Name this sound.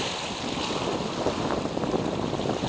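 sea waves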